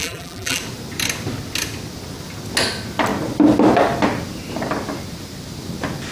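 A 3/8-drive ratchet with a 13 mm socket clicks in short bursts about twice a second as it backs off an idler pulley's mounting nut. About two and a half to three and a half seconds in come a few louder metallic clanks of the tool being handled, the loudest sounds here.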